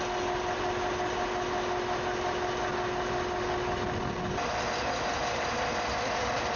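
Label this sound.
crane engine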